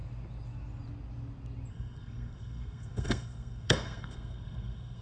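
A pitched ball smacking into a catcher's mitt with one sharp pop about four seconds in, a pitch clocked at 52 mph. A softer swish of the pitching motion comes just before it.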